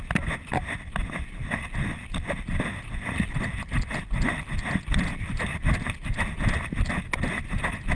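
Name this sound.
footsteps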